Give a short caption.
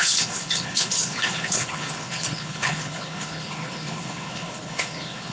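Water splashing and sloshing in a plastic tub as a baby monkey ducks and rolls about in it.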